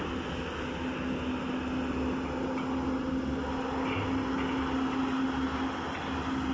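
Diesel engines of Caterpillar hydraulic excavators running steadily while digging, the nearest a CAT E200 raising and swinging its bucket. A constant drone over a low rumble, growing slightly louder in the middle.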